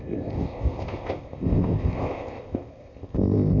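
Uneven low wind rumble on the microphone, with one sharp click just over a second in. Near the end the noise jumps suddenly louder.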